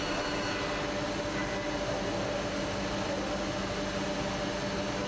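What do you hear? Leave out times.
5-axis CNC milling machine cutting aluminium: steady pitched whine and hum from the spindle and cutter, its tones dropping in and out as the cut changes.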